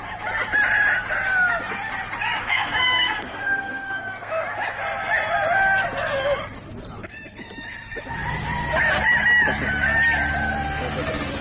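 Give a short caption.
Roosters crowing again and again, several calls overlapping at times.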